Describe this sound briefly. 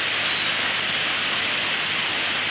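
Steady rushing outdoor noise with no distinct bird calls.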